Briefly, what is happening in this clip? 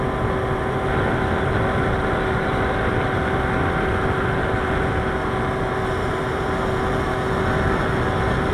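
Steady rushing noise of wind and travel on a small head-worn camera's microphone while moving along a street, with a few constant whining tones over it.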